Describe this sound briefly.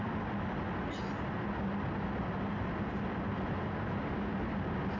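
Running noise inside an E5 series Shinkansen car travelling at speed: a loud, even rush with a steady low hum under it and a few faint ticks.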